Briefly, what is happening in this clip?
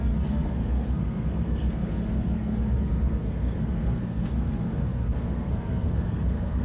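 Steady low rumble and hum inside an NJ Transit Comet passenger coach.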